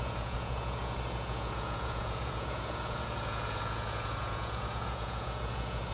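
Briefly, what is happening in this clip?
Ford 3610 tractor engine running steadily under heavy load as it hauls a towering sugarcane trolley.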